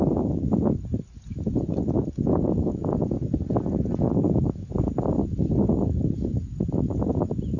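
Wind buffeting the microphone in gusts: a loud, uneven low rumble that briefly drops away about a second in.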